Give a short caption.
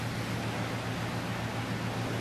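Vacuum truck running with a steady low hum while liquid gushes out of its large discharge hose into a floor drain.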